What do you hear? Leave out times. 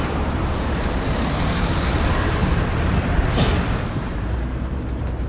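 City street traffic: vehicles passing over a steady low rumble.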